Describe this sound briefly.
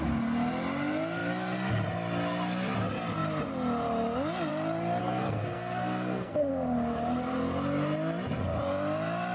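Nissan Cefiro's RB25DET turbocharged straight-six revving hard in fourth gear during a drift and burnout, the revs repeatedly dipping and rising as the clutch is kicked, with tyres squealing.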